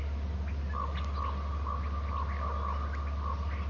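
An animal calling in a run of short, same-pitched notes about twice a second, starting about a second in, over a steady low hum.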